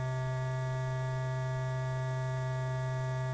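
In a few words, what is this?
electrical hum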